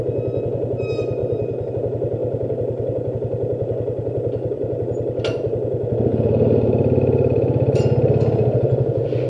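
Motorcycle engine idling with an even firing beat, growing louder about six seconds in. A few sharp clicks come near the start, about five and a half seconds in and about seven and a half seconds in.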